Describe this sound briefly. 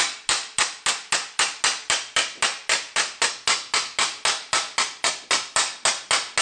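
A radiused hammer striking a small piece of sheet metal held on a section of railroad rail used as an anvil.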